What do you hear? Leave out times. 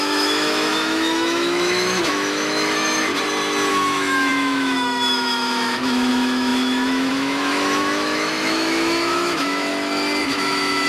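Porsche 911 GT3 Cup race car's flat-six engine, heard from inside the car, running hard. Its pitch climbs and falls continuously as the car accelerates and slows.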